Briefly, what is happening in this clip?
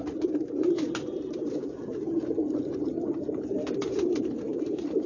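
A flock of domestic high-flyer pigeons cooing together in a continuous low murmur, with many small sharp taps and clicks scattered through it.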